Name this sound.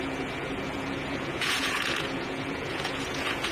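tools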